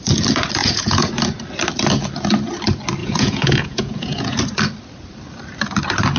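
A glass marble rolling and clattering through a corrugated-cardboard marble run: a quick string of light clicks and taps as it runs along the track, with a short lull near the end before more clicks.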